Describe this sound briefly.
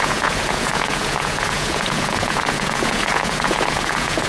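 Steady rain falling, a dense scatter of small drop ticks, with a low steady hum underneath.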